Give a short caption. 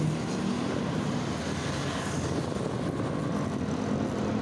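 Busy highway traffic heard from a moving rider: motorcycle and other vehicle engines running over a steady rush of road noise.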